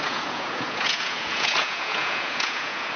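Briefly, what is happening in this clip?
Ice hockey play on the rink: skates scraping the ice and a handful of sharp clacks of sticks and puck, over a steady background of voices in the arena.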